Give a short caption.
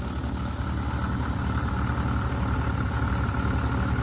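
Fordson Super Major tractor's four-cylinder diesel engine idling steadily.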